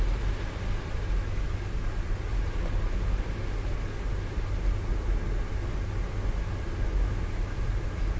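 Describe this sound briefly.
Steady low rumbling noise with a faint hiss and no distinct events.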